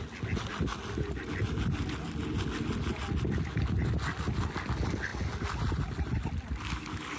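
Mallards quacking low and dabbling at the water surface for food, with small splashes.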